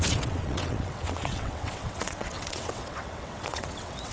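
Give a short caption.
Outdoor background noise on a handheld camcorder: a steady low rumble.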